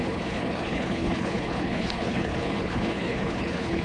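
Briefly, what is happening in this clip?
Steady mechanical drone of idling engines and machinery, with a couple of faint clicks.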